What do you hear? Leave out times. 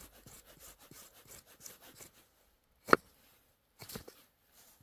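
Knife blade scraping a ferrocerium rod (metal match) in quick repeated strokes.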